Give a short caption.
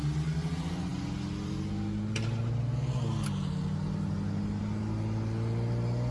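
Infiniti G37x's 3.7-litre V6 accelerating hard, heard from inside the cabin.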